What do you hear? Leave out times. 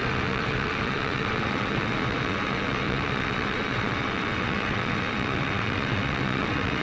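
Syma X5C-1 quadcopter's four small brushed electric motors and propellers running, heard through the drone's own onboard camera: a loud, steady whine that wavers slightly in pitch as it flies.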